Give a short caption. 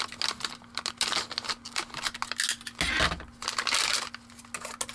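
Crinkling and rustling of a metallized anti-static bag being handled and opened around a 2.5-inch laptop hard drive, in quick irregular crackles.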